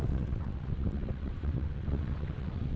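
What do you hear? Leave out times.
Wind rushing over the camera microphone during a tandem paraglider flight.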